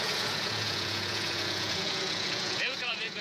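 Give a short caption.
Massey Ferguson farm tractor's diesel engine running steadily as the tractor drives along a dirt track.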